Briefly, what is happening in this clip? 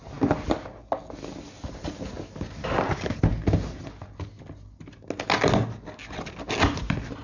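Packaging being handled: a cardboard box turned, scraped and opened, and its thin white protective wrap crinkling and rustling as it is pulled back, in irregular bursts with a few sharp knocks.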